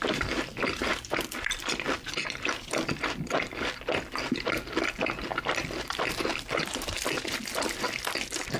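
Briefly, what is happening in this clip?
Close-miked eating of fried chicken and cheese balls: steady, irregular crunching and chewing, a dense run of small crackles and bites throughout.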